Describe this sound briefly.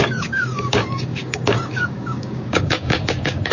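Hands rubbing and swishing raw chicken gizzards in water in a metal colander.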